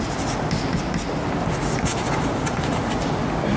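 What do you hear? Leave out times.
Chalk writing on a blackboard: irregular taps and scratches of the chalk strokes.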